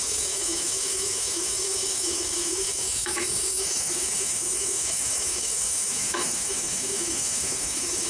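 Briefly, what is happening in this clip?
Oxy-fuel gas welding torch flame hissing steadily as aluminum is welded with filler rod, with a few short clicks along the way.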